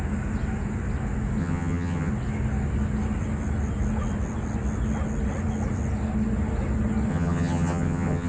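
Steady low outdoor rumble with a constant low hum running through it and a faint high-pitched whine above, unchanging throughout.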